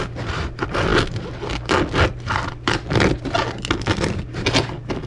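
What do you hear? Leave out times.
A knife sawing through a crusty sourdough loaf on a plastic cutting board.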